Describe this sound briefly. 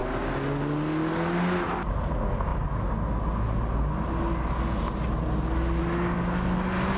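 2017 Audi S3 Cabriolet's turbocharged 2.0-litre four-cylinder engine under acceleration, its pitch rising, dropping back and rising again as it pulls through the gears.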